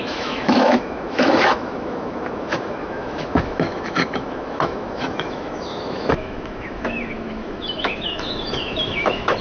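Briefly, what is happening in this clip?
Flat stone slabs clacking and knocking against each other as they are lifted and set into a stone wall: irregular sharp knocks, a few of them loud. Short buzzing trills of an insect come and go in the background.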